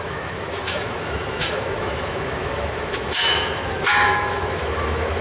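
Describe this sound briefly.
About nine sharp strikes at uneven intervals, each ringing briefly before it dies away, over a steady low hum.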